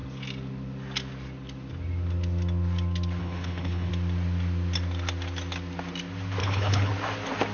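Metal clinks and rattles of caving hardware, a rappel rack's bars and carabiners, handled while a rope is rigged, coming thicker in the last couple of seconds. Beneath them runs a low steady drone that shifts pitch twice.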